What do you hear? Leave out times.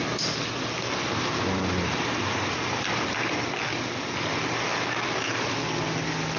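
Crabs and vegetables sizzling and bubbling in a wok as the liquid cooks down, with a utensil scraping and knocking against the pan several times as they are stirred.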